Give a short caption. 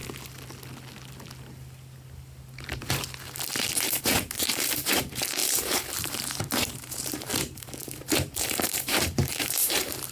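Crunchy foam-bead slime (floam) being squeezed, stretched and pressed by hand, the packed foam beads crackling and popping in dense runs of sharp clicks.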